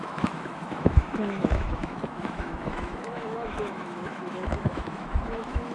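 Footsteps crunching on a dirt forest trail, irregular knocks, with faint voices talking quietly now and then.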